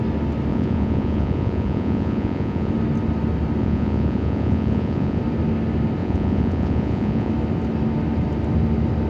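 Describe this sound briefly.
Airliner cabin noise in flight: a steady engine and airflow drone with an even low hum and a fainter higher tone.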